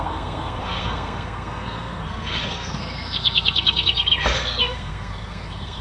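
Wild birds singing, with one fast trill of about ten quick high notes just before the middle and a few shorter calls around it, over a steady low rumble.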